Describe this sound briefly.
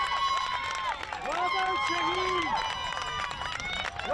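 Many voices shouting and calling across a soccer field, overlapping and coming in short bursts, with some calls held for a moment. Occasional sharp knocks sound among the voices.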